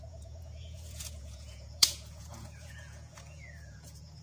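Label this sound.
lighter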